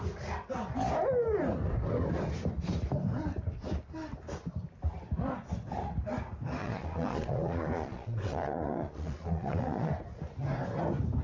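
Several Rottweilers play-wrestling on carpet: dogs barking and crying out amid constant scuffling of paws and bumping bodies, with a drawn-out falling cry about one and a half seconds in.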